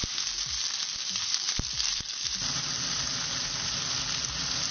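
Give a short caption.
Chicken thigh pieces and frozen green beans sizzling in a hot frying pan, the icy beans steaming as they hit the rendered chicken fat.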